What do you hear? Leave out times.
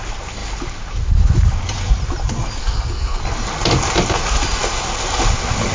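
Water splashing and sloshing as wolves and a cow moose with her calf thrash through a shallow pond, over a steady hiss. A few sharp clicks and low thumps break through.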